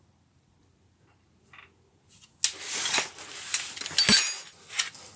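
Metal tools and parts clanking and clinking as they are handled, a run of sharp clanks starting about two and a half seconds in, the loudest a little after four seconds.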